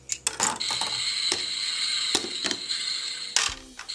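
Hard plastic toy food and a plastic spatula clicking and knocking against a plastic toy frying pan, several separate clacks over a steady high hiss.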